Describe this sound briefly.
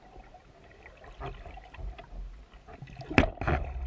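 Water gurgling and bubbling in irregular surges as a freediver swims underwater, with scattered sharp clicks and knocks.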